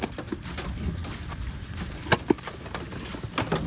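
Small sharp clicks and clinks of a battery-tray bolt being turned and pulled out by hand, a few scattered taps, over a low steady rumble.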